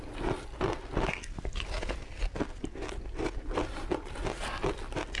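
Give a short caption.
Close-miked crunching and chewing of shaved ice coated in matcha powder, a dense, continuous run of quick crunches.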